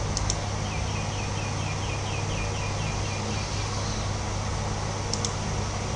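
A rapid run of about a dozen short, falling chirps, about six a second, lasting two seconds, over a steady low hum. A pair of sharp clicks comes just before the chirps and another near the end.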